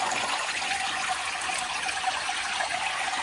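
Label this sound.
stream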